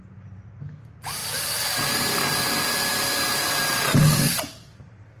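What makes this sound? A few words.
cordless drill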